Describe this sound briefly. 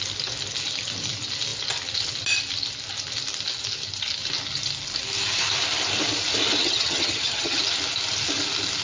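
Grated potato pancake batter sizzling steadily in oil in a non-stick pan over a low gas flame, with a steel spoon clinking sharply against the bowl and pan now and then.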